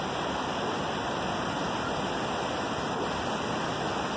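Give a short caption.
Steady rushing of a fast-flowing mountain river tumbling over rocks.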